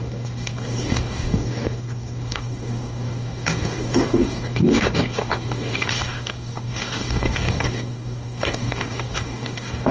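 Scattered light clicks and taps of an AR-15 rifle being handled and turned over, with one louder knock about four and a half seconds in, over a faint steady low hum.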